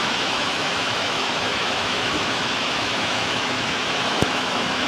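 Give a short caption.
H0-scale model train (Liliput BR 01.10 steam locomotive with coaches) running along the track: a steady whirr and rolling hiss from the motor and wheels.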